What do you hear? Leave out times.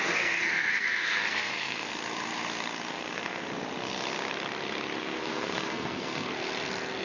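Racing kart engines running at speed around the circuit, a steady buzzing drone from several karts.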